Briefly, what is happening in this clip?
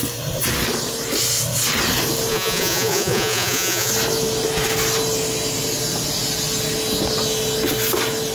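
Vacuum cleaner running steadily with a hiss of suction and a constant hum, sucking crumbs and debris off carpet through its metal wand, with scattered clicks and rattles.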